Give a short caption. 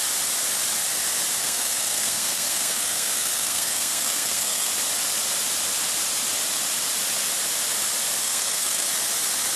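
A waterfall pouring and splashing onto rocks close by: a loud, steady hiss of rushing water that stays even throughout.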